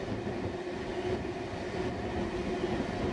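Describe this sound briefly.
Passenger train running along the line, heard from a carriage window: a steady rumble of wheels on the rails.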